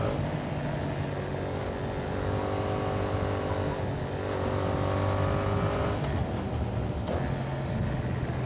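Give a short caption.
Yamaha MT-07's 689 cc parallel-twin engine running through its stock exhaust under riding load. The pitch climbs in runs and drops back at several gear changes, ending in a long steady pull as the bike accelerates.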